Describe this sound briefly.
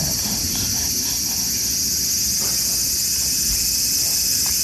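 A steady high-pitched chorus of insects, with faint scattered ticks.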